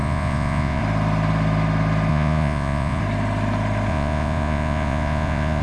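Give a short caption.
Kubota L35 backhoe's diesel engine running.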